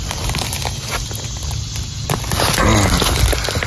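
Footsteps and rustling on dry leaf litter and dirt, with scattered small clicks and crackles, getting louder about halfway through.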